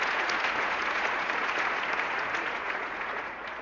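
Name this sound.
applause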